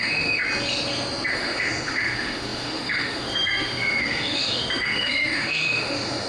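Forest soundscape: a steady, high-pitched insect drone with many short bird whistles and chirps over it, several notes a second, some falling slightly in pitch.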